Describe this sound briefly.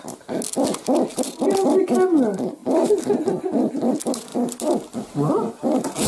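Feral pigeon cooing at close range.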